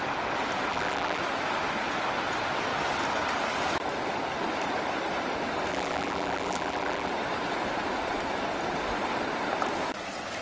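Shallow river water flowing over a stony riffle: a steady rushing of water, with a few faint ticks of splashing in the latter half.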